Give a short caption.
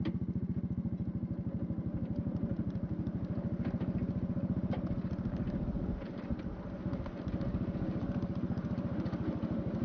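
Small engine of a ride-on backyard train running steadily as it hauls a gondola loaded with old timbers along the track, with a few sharp clicks and knocks from the moving train.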